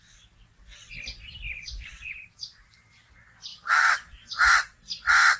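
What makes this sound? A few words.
crow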